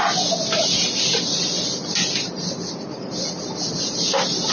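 Board eraser wiped in repeated strokes across a whiteboard, a faint scratchy rubbing hiss.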